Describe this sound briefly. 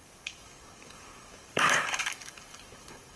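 Small hand tools working on a metal RC differential: scattered light clicks and taps of a screwdriver and tweezers on the metal parts.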